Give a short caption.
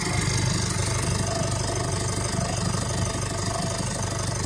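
Holden Colorado 2.8-litre four-cylinder turbo-diesel engine idling steadily. It grows louder for a while.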